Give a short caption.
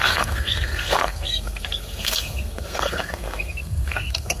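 Birds chirping in short, repeated high peeps, with a few sharp clicks and rustles in the grass.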